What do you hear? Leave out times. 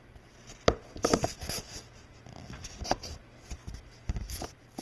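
Handling noise on a hand-held camera as it is moved about and repositioned: scattered knocks, clicks and rubbing.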